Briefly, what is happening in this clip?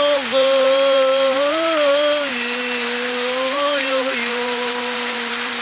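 A man singing a religious hymn (ilahi) in long held, wavering notes on wordless syllables.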